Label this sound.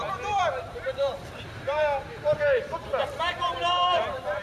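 whistle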